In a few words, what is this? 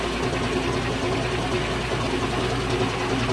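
truck engine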